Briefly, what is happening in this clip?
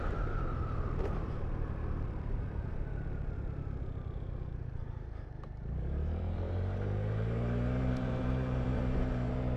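Boom PYT Revolution 50cc scooter engine and belt drive under way.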